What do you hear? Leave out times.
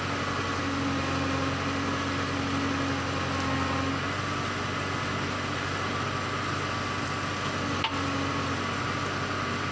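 JCB 3CX backhoe loader's diesel engine running steadily at close range while its loader bucket tips red earth and gravel into a tipper truck.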